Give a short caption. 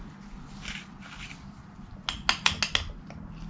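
Light metallic clicks and scrapes as a wrist pin is pushed through a YCP piston and a Speed Factory connecting rod's small end by hand.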